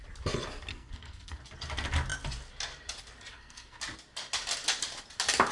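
Irregular light taps, clicks and rustles from a mobile phone being handled and moved about.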